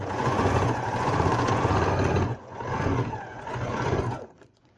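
Electric sewing machine running as it stitches a seam, its speed rising and falling; it slows almost to a stop about halfway, runs again, then stops shortly before the end.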